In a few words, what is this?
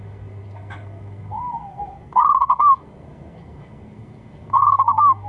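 zebra dove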